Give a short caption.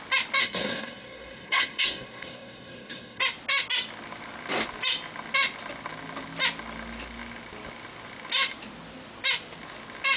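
Zebra finches calling: short, squeaky calls at irregular intervals.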